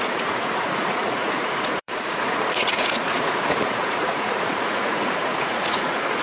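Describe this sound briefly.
Shallow stream rushing and splashing over rocks, a steady even wash of water.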